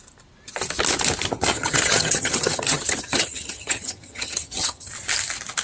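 Stiff, aged paper pages and tags of a handmade junk journal rustling and crinkling as they are handled and turned. The rustling is irregular and starts just under a second in, after a moment of dead silence.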